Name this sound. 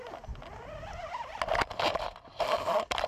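rappelling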